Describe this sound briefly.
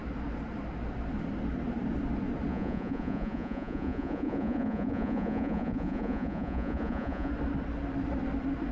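Vario LF2+ low-floor tram running along the track.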